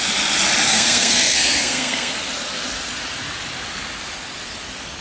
Sound effects > Vehicles
car rain 09
A recording of a car passing by on Insinöörinkatu 30 in the Hervanta area of Tampere. It was collected on November 7th in the afternoon using iPhone 11. There was light rain and the ground was slightly wet. The sound includes the car engine and the noise from the tires on the wet road.